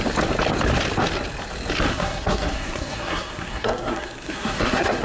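Mountain bike ridden fast down a dirt trail: tyre noise with irregular knocks and rattles from the bike over bumps, over a steady low rumble of wind on the microphone.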